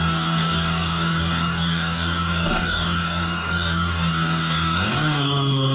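Porsche RS Spyder LMP2's V8 racing engine running at a steady low idle. About four and a half seconds in, the revs rise quickly and hold at a higher steady note. A single click comes about two and a half seconds in.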